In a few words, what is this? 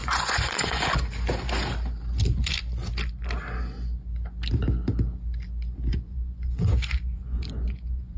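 coin wrapper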